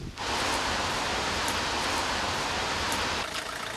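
Steady outdoor background noise with wind on the microphone, a little quieter from about three and a half seconds in.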